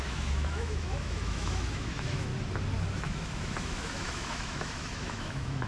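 Wind buffeting the microphone as a loud, uneven low rumble while walking on a snowy sidewalk, with faint voices of passersby and light footsteps under a second apart.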